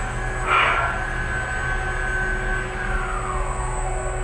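Electric train's traction motors and inverter whining as the train brakes: a steady high tone that glides down in pitch about two and a half seconds in as it slows, heard from inside the car. A short burst of noise about half a second in is the loudest moment.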